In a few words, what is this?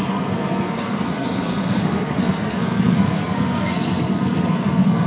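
rumble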